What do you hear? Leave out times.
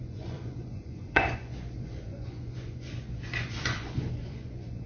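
Kitchen utensils knocking against a glass pot on the stove.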